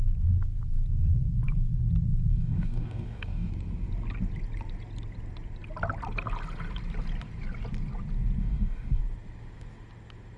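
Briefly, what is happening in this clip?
Waterproof-housed action camera underwater: a low, muffled water rumble.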